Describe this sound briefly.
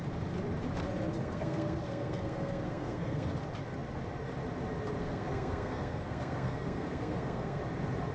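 Hino QKG-LV234N3 city bus driving: a steady diesel engine and road rumble.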